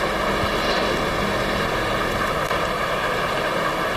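Steady background hiss with a faint electrical hum, broken once by a single sharp click a little under three seconds in.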